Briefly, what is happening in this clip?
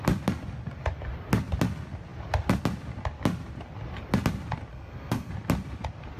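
Aerial firework shells bursting in rapid succession.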